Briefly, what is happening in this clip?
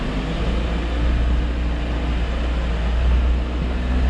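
Jeep Wrangler's engine running as it drives an off-road trail, its pitch rising and falling with the throttle over a steady low rumble.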